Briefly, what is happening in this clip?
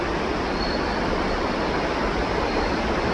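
Small rocky stream flowing steadily over a shallow riffle: an even, unbroken rush of water.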